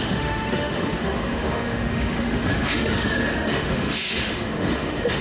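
Indian Railways LHB passenger coaches rolling slowly past: a steady rumble of wheels on the rails with a few sharp clicks. A short hiss about four seconds in.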